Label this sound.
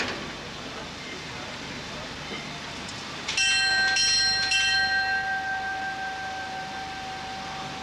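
signal bell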